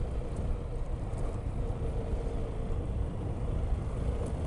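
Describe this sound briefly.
Motorcycle running steadily while being ridden along a road, a continuous low rumble with a steady hum above it.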